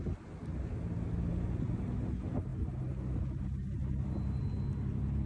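Steady low engine and road rumble of a moving vehicle, heard from inside the cabin.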